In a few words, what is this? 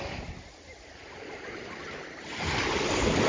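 sea waves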